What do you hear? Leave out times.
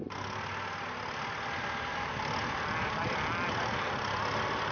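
Diesel farm tractor engines running steadily.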